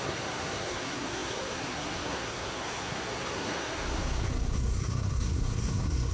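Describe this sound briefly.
Soft, even hiss of surf along a rocky shore.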